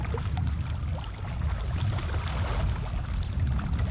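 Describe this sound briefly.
Wind buffeting the microphone as a steady low rumble, over scattered faint ticks and splashes from the shallow flooded marsh.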